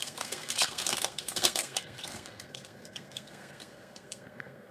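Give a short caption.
Foil wrapper of a Topps baseball card pack crinkling and tearing open by hand.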